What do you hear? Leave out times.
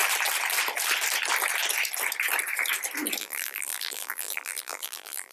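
Audience applauding.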